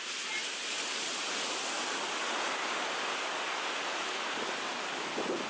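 Surf on a sandy beach: small waves breaking and washing up the shore in a steady rush. Near the end, gusts of wind buffet the microphone with a few louder, low rumbling bursts.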